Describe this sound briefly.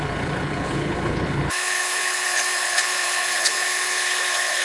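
Telehandler running under load as its boom lifts a heavy oak frame section upright.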